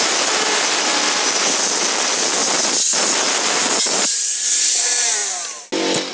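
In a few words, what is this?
power tool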